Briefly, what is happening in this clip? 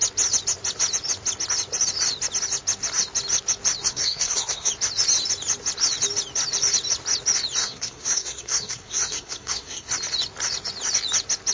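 Common kingfisher calls.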